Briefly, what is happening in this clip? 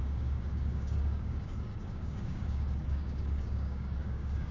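City bus engine running with a steady low drone and road rumble, heard from inside the bus's cabin as it drives through traffic.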